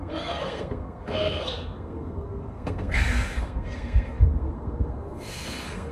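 A person breathing out hard while doing one-arm bicep curls with a tin-loaded bag: four forceful exhales spaced one to two seconds apart, the first two with a short voiced 'hoo'.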